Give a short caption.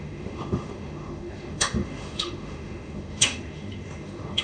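Mouth sounds of someone drinking a thick milkshake from a glass: quiet sips and swallows.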